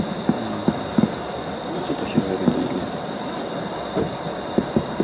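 Distant fireworks going off in short dull booms at irregular intervals, several in quick succession near the end, over a steady, finely pulsing trill of night insects.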